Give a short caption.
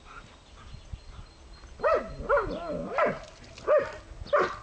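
German Shepherd dogs barking excitedly in short runs while playing at the water jet from a garden hose: two barks, a quick run of barks, a single bark.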